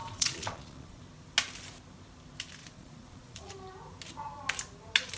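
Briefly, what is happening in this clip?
White-glue slime softened with toothpaste being squeezed and kneaded between the hands, giving irregular sticky clicks and squishes.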